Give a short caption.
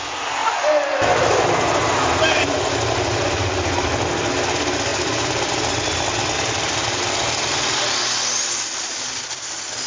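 Turbocharged diesel pulling tractors making full-power runs down the pulling track.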